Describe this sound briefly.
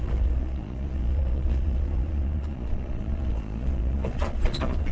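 Doosan DX55 mini excavator's diesel engine running steadily, heard from inside the cab, its note wavering slightly as the hydraulics move the boom and bucket.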